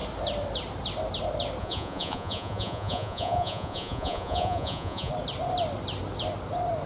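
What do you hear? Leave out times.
Spotted doves cooing.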